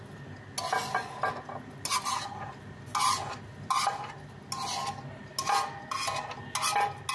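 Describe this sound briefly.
Metal utensil repeatedly scraping and knocking against a frying pan as vegetables are scraped out of it, the pan ringing after many of the strokes.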